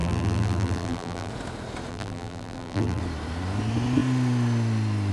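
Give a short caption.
BMW HP4's inline-four engine running at steady cruising revs.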